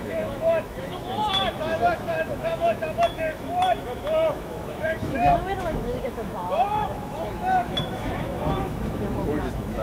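Players and sideline voices shouting short calls across a lacrosse field, heard at a distance, with a few sharp clicks.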